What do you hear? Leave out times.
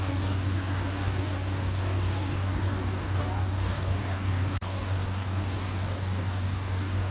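Fire engine pumps running with a steady low drone under a broad wash of noise from water streams hitting the fire.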